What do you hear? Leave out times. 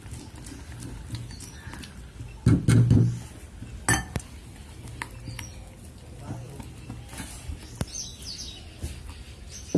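Green silicone whisk beating thick gram-flour batter in a glass bowl.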